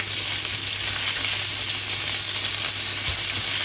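Tomato purée, pepper purée and garlic frying in hot olive oil with a steady sizzle, stirred with a wooden spatula with a few faint taps.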